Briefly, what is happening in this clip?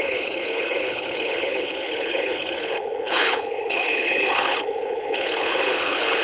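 Heng Long 1:16 scale RC tank running: a steady rasping, mechanical noise from its small motors, gearbox and tracks.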